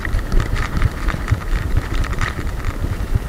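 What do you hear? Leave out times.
Rapid rattling and ticking from a boxer's running stride, picked up by a camera worn on the dog's back, over a steady low wind rumble.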